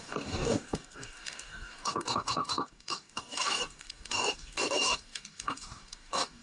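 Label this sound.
chicken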